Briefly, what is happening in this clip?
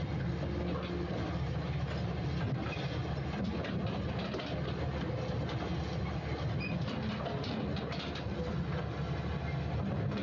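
Hitachi hydraulic excavator's diesel engine running steadily under load while the bucket digs into hard, stony ground, with frequent clatter and knocks of soil and rock.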